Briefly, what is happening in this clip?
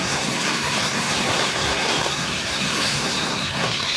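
Battery-powered Plarail toy trains running along plastic track, their small gear motors whirring steadily. The sound shifts abruptly several times.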